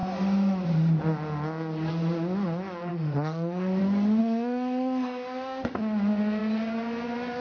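Citroën C2 rally car's engine working hard through a roundabout: the engine note falls about three seconds in, then climbs steadily as the car accelerates away. Two sharp cracks follow, about two seconds apart, near the end.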